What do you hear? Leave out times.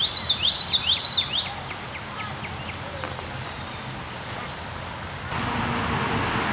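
Wild songbirds calling in the open: a few short high chirps.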